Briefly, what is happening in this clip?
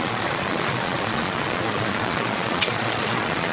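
Steady rushing of a headwater mountain stream.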